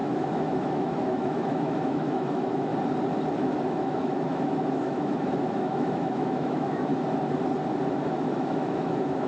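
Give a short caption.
Steady cabin noise of an airliner in level flight, heard from inside the cabin: an even rushing hum of airflow and jet engines that does not change.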